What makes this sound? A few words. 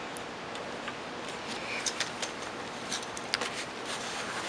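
tube cutter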